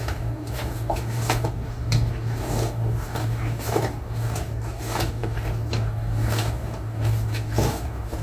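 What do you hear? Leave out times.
Silicone spatula stirring thick brigadeiro back on the heat in an aluminium saucepan: irregular soft scrapes and knocks against the pan's sides and bottom, over a low steady hum.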